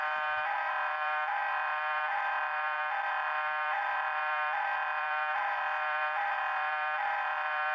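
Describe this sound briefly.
Railway level-crossing warning bells ringing continuously and loudly while the crossing is active.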